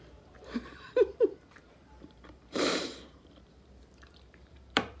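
A woman's short hum-like murmur about a second in, then a loud, breathy exhale close to the microphone about three seconds in, and a single sharp click near the end.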